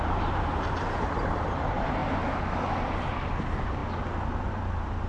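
Steady road traffic noise: an even hiss of passing vehicles over a constant low hum, starting abruptly at the opening.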